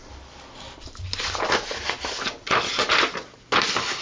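Plastic window squeegee pressed and dragged across a sheet of paper on a cutting mat, a rough scraping rub, with a couple of sharp knocks near the end as the paper and squeegee are handled.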